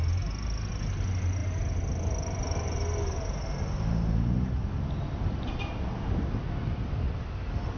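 Car driving on a road: a steady low rumble of engine and tyre noise, with a thin high steady tone through the first half and a brief click about five and a half seconds in.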